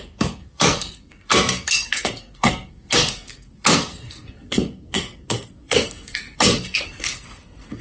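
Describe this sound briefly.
Husqvarna Forest Axe carving a point on a stick of green wood held on a chopping block.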